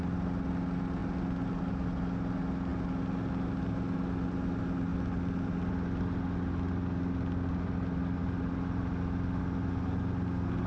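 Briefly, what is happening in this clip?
Robinson R22 Beta helicopter's four-cylinder piston engine and rotor system running steadily, heard from inside the small cockpit as a loud, even drone with a low hum.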